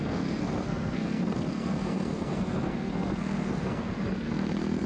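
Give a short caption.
Honda Forza 300 scooter's single-cylinder engine running while riding, with wind rushing over the camera microphone.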